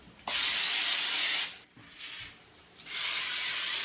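An aerosol can of Pam cooking spray hissing onto a baking sheet in two long sprays, each lasting over a second, the second starting about three seconds in.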